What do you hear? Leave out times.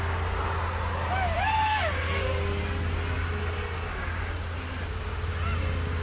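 EMAX Hawk 5 racing quadcopter's brushless motors and propellers whistling while running on a 3S battery.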